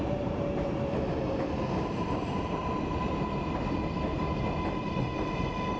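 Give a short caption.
R62A subway train on the 7 line running into an underground station and slowing: a steady rumble.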